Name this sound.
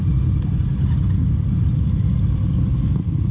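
motorcycle engine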